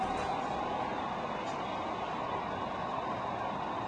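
San Diego Trolley light-rail train running along street tracks: a steady rumble.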